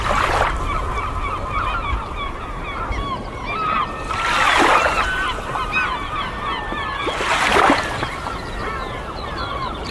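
A flock of birds calling in a dense, continuous chatter, with small waves washing in onto the shore about every three seconds; the washes in the middle are the loudest.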